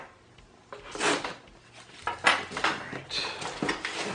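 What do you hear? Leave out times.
Cardboard box being handled on a wooden tabletop: irregular scraping and rustling as it is turned over, set down and its flap opened.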